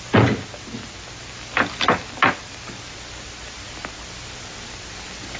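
A single dull thud, then about a second and a half later three quick knocks in a row, over the faint steady hum of an old film soundtrack.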